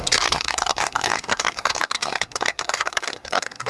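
Microphone handling noise: dense, irregular crackling and rustling clicks as the microphone is fumbled and passed from one hand to another.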